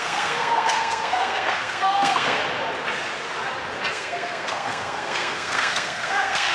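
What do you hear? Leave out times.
Ice hockey play at the rink: repeated thumps and slams of the puck and players against the boards and glass, with clatter of sticks and scattered shouts from players and crowd.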